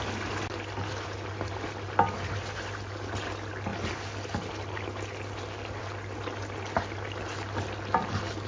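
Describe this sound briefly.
Chicken pieces frying in hot oil and ghee on high heat, with a steady sizzle. Occasional scrapes and a few sharp clicks come from a spatula stirring the pieces around the pan.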